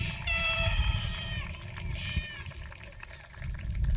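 Two short, high-pitched horn blasts from spectators, each dropping in pitch as it ends, then a fainter wavering call about two seconds in. A low rumble runs underneath.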